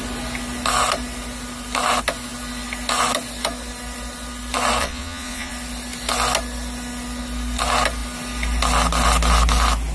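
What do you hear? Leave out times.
VAG 1551 diagnostic tester's built-in printer printing out a list of functions line by line.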